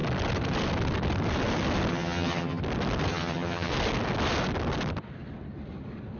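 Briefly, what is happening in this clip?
Wind buffeting the microphone of a car moving along a highway, over steady road noise.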